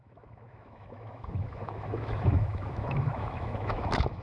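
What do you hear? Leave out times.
Lake waves splashing and rushing against the side of a small boat's hull as it runs downwind through chop, with water breaking over the waterline camera. It comes in long loud spells of rushing water broken by short lulls, with several sharp splashes slapping the lens.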